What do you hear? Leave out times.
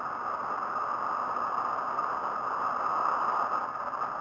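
Steady rushing noise from a handbike riding at speed: wind over the onboard camera's microphone and the tyres rolling on asphalt.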